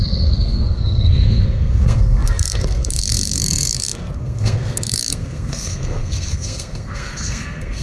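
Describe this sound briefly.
Birds calling, a crow cawing among them, over a steady low rumble.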